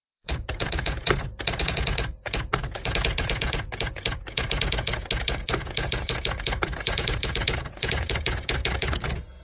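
Rapid typing: sharp keystroke clicks in quick runs with brief pauses, starting about half a second in.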